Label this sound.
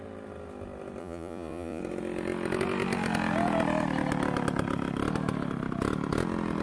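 motorcycle engine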